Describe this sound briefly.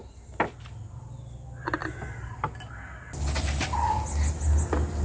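Glass dishes set down on a wooden table: two sharp knocks and a few light clinks.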